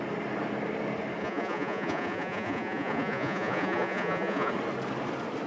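Mercedes-Benz 1526 intercity bus running at road speed, heard from inside the cabin: a steady engine hum under road and cabin rumble, with a few faint clicks.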